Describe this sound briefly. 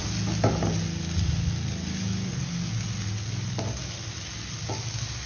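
Wooden spatula stirring and turning cooked semolina upma in a nonstick frying pan, with several short scrapes and knocks of the spatula against the pan over a steady hiss of the pan cooking on low flame.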